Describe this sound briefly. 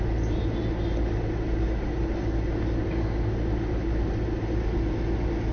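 Steady outdoor background hum and low rumble.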